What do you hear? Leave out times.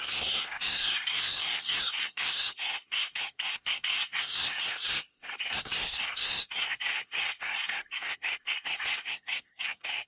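Red-whiskered bulbuls calling in a fight: a dense, continuous run of harsh chattering and quick warbling notes, broken only by a couple of brief pauses.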